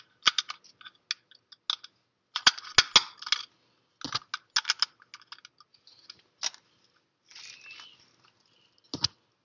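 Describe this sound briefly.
LEGO plastic parts being pressed and clicked together by hand: irregular sharp plastic clicks, some in quick clusters of two or three, with faint handling rustle between them.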